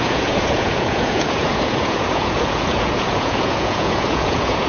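River water rushing steadily over a low spillway and shallow rocks.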